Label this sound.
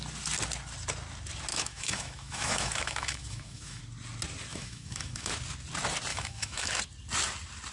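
chicken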